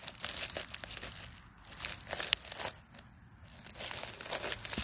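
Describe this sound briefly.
Dry, irregular crinkling and crackling close to the microphone, many small crackles in quick uneven succession, the handling-and-rustle noise of a phone held low over dry pine straw.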